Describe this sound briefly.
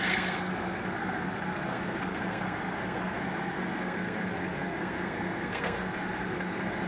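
Steady hum of a truck's diesel engine idling.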